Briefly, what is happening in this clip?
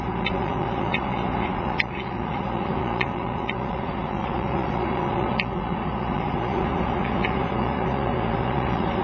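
Inboard Volvo diesel engine of a wooden boat running under way.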